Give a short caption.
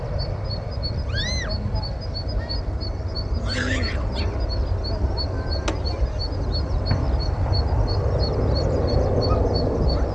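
Airbus A320-214's CFM56-5B jet engines at takeoff thrust, a steady low rumble as the airliner climbs away.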